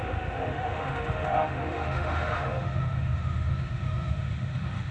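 Diesel freight locomotive horn sounding a chord for a grade crossing, fading about three seconds in, over a steady low rumble from the passing locomotives.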